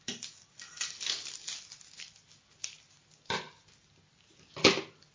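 Plastic piping bag crinkling and rustling as it is handled, in a string of short irregular crackles, with a sharper crackle a few seconds in and the loudest one near the end.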